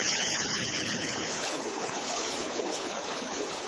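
Floodwater on a street: a steady, loud rush of moving water. About two seconds in it turns lower and more uneven, a sloshing of water.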